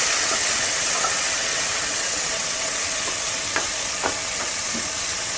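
Chopped vegetables and tomato sizzling steadily in hot oil in a non-stick pan, stirred with a wooden spatula at first. A couple of sharp clicks about three and a half seconds in.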